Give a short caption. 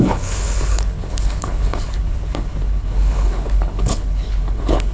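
Hands handling a cardboard smartphone box and a phone in a plastic sleeve: scattered light rustles and clicks.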